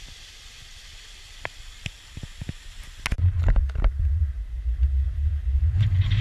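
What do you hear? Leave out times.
Wind buffeting a small camera microphone in uneven gusts of low rumble, with scattered clicks and rubbing from the camera being handled.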